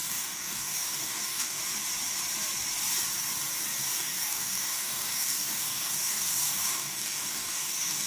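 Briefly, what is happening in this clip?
Vertical band saw running and cutting through timber: a steady hissing rasp of the blade in the wood, with brief louder surges several times.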